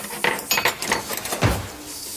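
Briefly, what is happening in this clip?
China plate and metal serving spoon clattering and clinking as food is dished up from a pan onto the plate.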